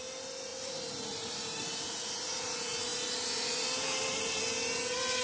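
QAV250 mini quadcopter's motors and propellers buzzing steadily in flight, the pitch wavering slightly as it holds its hover. It grows gradually louder toward the end.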